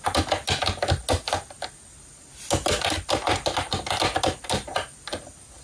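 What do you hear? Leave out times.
Typing on a computer keyboard: fast runs of key clicks broken by brief pauses.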